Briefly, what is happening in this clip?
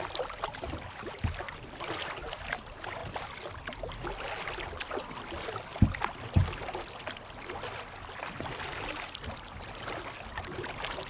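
Water splashing and lapping around a plastic kayak moving across a rippled lake, with a few sudden low thumps against the hull, loudest a couple of times in quick succession.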